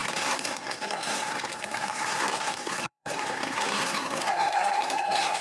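Empty plastic bottles crackling and crunching as Beauceron puppies and people tread over a ground covered with them, with a brief dropout about two and a half seconds in. Near the end a wavering high call lasts about a second over the crackling.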